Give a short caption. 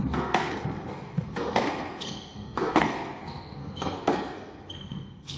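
A squash rally.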